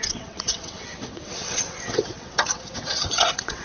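Wooden pestle pounding garlic and green herbs in a stone mortar: a string of short knocks, coming thicker in the second half.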